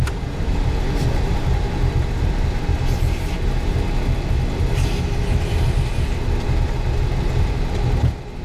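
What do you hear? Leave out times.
Vickers VC10's four Rolls-Royce Conway jet engines running at taxi power: a deep, steady rumble with a faint whine.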